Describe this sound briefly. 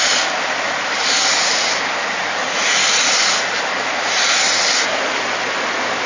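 FURminator deShedding tool's steel comb raking through a short-haired cat's coat, pulling out loose undercoat.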